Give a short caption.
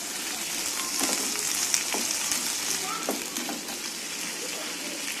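Sliced bamboo shoots sizzling in a nonstick frying pan while a wooden spatula stirs them.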